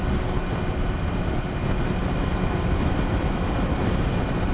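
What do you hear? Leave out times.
BMW S1000RR's inline-four engine running at a steady highway cruise, under heavy wind and road noise.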